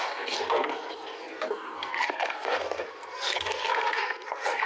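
A clear plastic pet-pen panel scraping and rattling on a tile floor as a rabbit pushes at it, with many short knocks.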